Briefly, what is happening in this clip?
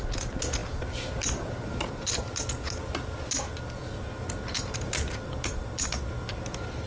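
Poker chips clicking against each other as a player handles them at the table.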